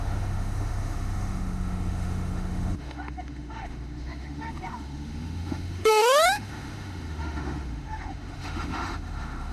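Ford Bronco engines running with a steady low drone as the trucks crawl up a sandy off-road climb, louder for the first three seconds. Onlookers' voices are faint, and a loud rising whoop comes about six seconds in.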